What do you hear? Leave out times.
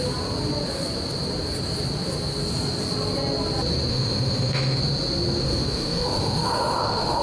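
Crickets chirping in a steady high-pitched trill.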